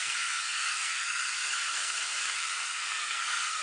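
Bathroom faucet opened with the water pump shut off, water and air rushing out of the spout in a steady hiss as the plumbing's pressure bleeds off.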